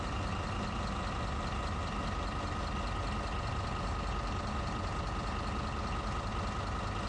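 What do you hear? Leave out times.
MTU Friedrichshafen 20V4000 twenty-cylinder V diesel prime mover running steadily, heard close up inside the locomotive's engine room: a loud, even rumble with a steady whine over it.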